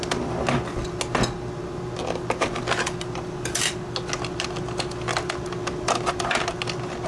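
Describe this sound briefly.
A steady electrical hum with one clear held tone throughout.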